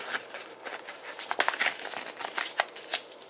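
A folded paper leaflet and cardboard packaging rustling and crinkling in the hands, in a quick, irregular run of small crackles that thins out near the end.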